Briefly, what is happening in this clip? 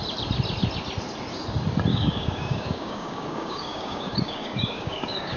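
Small songbirds singing, with repeated rapid trills and short chirping phrases over a steady faint outdoor hiss.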